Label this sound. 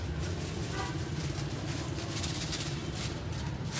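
plastic bag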